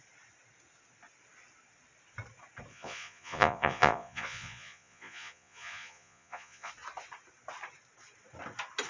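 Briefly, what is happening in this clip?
A few knife knocks on a wooden cutting board.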